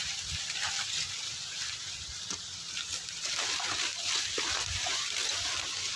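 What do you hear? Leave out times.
Dry, brittle corn stalks and leaves rustling and crackling as someone pushes through a cornfield, brushing against the phone.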